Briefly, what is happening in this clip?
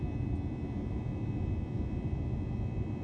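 Cabin noise of an Airbus A321 climbing after takeoff, heard by the over-wing window seat: a steady jet engine roar with a heavy low rumble and a few faint steady whining tones.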